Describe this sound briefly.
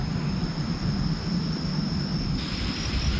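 Crickets singing.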